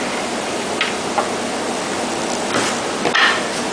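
Bullets and small steel penetrator cores being set down and lined up on a wooden table: four light clicks and taps, the sharpest about three and a half seconds in.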